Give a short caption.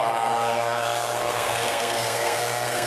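Several vintage racing go-kart engines running at high revs, their pitch rising and falling as the karts speed up and slow through the corners, with the mix changing abruptly a few times.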